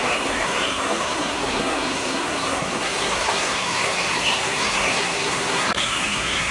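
Steady rush of flowing river water, with small birds chirping briefly and repeatedly over it.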